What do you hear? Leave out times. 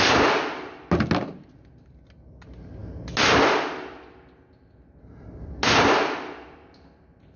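Gunshots at a shooting range: about twenty single shots, each a sharp crack with a long echoing tail.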